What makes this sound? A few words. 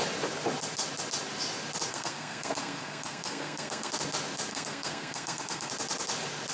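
keypad buttons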